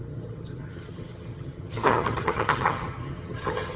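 Kitchen handling noises: a mixing bowl being tipped and knocked against a foil baking pan, giving a quick run of short knocks and scrapes about halfway through and a couple more near the end, over a steady low hum.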